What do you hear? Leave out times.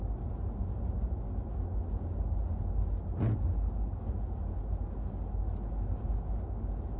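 Steady low rumble of a car's engine and tyres on a snow-covered highway, heard from inside the cabin.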